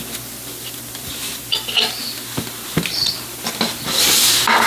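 Hands folding and rolling soft knit child's trousers on a tabletop: light fabric rustles and soft pats and taps, with a longer swish of cloth near the end followed by the loudest tap.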